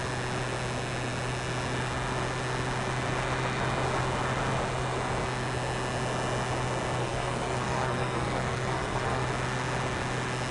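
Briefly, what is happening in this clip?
Radio-controlled model airplane's motor and propeller running steadily in flight, picked up close by the onboard camera, with a steady low hum under a rushing noise of the airflow.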